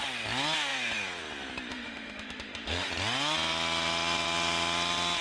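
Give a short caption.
Chainsaw cutting through a felled tree.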